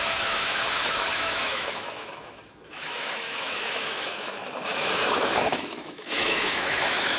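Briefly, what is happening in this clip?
Electric RC drift car's Hobbywing EZRun 5.5T brushless motor and gear drivetrain whirring at high pitch in throttle bursts.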